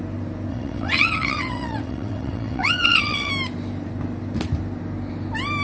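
A kitten meowing three times, each a short, high mew that rises and then falls in pitch. A single small tap sounds between the second and third mews.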